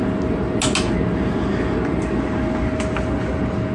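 Two sharp clicks close together about a second in, with a few fainter ticks later: the left/right switch on the Tektronix Type 575 curve tracer's transistor test adapter being flicked between the two test sockets. A steady faint tone and room noise carry on underneath.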